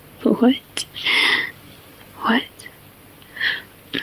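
A woman's soft, wordless vocal sounds: a few short murmurs and breathy exhales with pauses between them.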